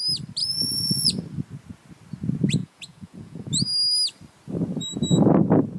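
A shepherd's whistle giving commands to a working sheepdog: a run of high, clean whistle blasts, some held flat for about half a second or more and a few short rising chirps, over low gusty noise.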